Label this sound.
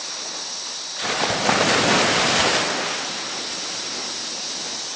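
ocean waves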